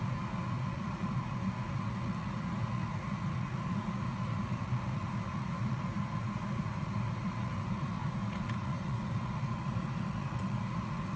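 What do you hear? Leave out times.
Steady hum of a small electric fan motor, with a faint high steady whine over it.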